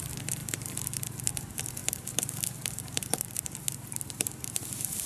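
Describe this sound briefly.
Dry rice straw burning in an open pile, crackling with many sharp, irregular pops over a low steady hum.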